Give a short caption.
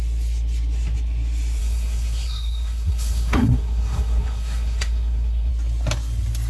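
A microfiber cloth wiping the plastic inside of a refrigerator, with faint rubbing and a few sharp knocks against the plastic.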